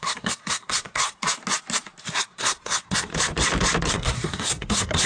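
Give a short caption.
A paintbrush rubbing and scratching on paper.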